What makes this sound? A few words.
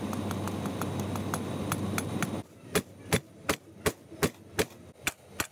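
torch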